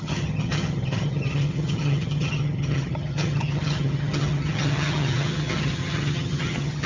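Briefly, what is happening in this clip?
DJI F450 quadcopter in flight, its four 2217 950 kV brushless motors and propellers giving a steady low drone.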